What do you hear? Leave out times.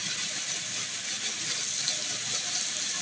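Hot oil sizzling steadily in a wok as a disc of date dough deep-fries.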